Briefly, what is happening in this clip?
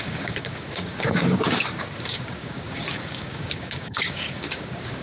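Irregular clicks and crackles of leaves and grass stems brushing close to the microphone.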